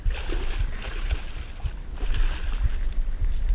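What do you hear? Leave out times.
Shallow water splashing in three bursts as a hooked pike thrashes and is scooped into a landing net.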